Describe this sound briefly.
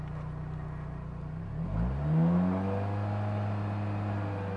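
Mini Cooper engine idling steadily.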